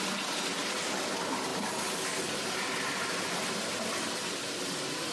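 Flush water running steadily through a porcelain urinal, an even rushing hiss that eases off slightly towards the end.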